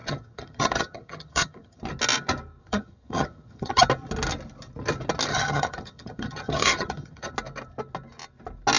Prom. Charles Trenet, Narbonne, France - metalic vibration 07
metalic umbrella moves with the wind
Captation : ZOOM H4n / AKG C411PP